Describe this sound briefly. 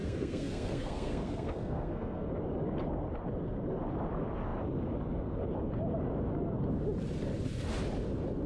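Heavy, steady rumble of wind and rushing water on a GoPro's microphone as a surfboard planes across a wave.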